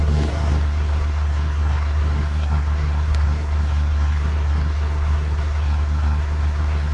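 2011 Scion tC's 2.5-litre four-cylinder engine idling steadily in park, heard from beneath the car.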